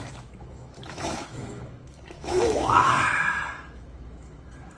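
Someone loudly slurping ramen noodles and broth: one long breathy intake that rises in pitch, about two and a half seconds in. A smaller slurp or sniff comes about a second in.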